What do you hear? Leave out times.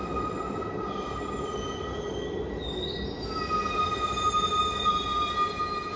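Glasgow Subway train arriving at the platform: a steady rumble of the train running in.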